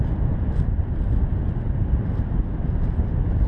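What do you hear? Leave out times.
Airflow of paraglider flight buffeting the camera microphone.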